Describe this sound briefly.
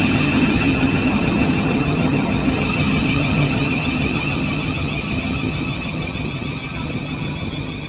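Thameslink Class 700 electric multiple unit running into the platform and slowing: wheels rumbling on the rails under a steady high whine.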